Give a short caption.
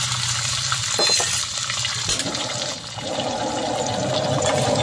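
Beaten egg sizzling in hot oil in a wok as it spreads and sets.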